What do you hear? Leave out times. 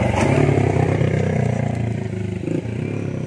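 A motor vehicle passing by.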